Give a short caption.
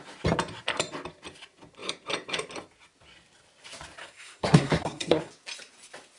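Cast-iron G-clamps being set on a stack of wooden boards and screwed down by hand: irregular metallic clanks and knocks as the clamp frames and screw pads meet the wood and each other.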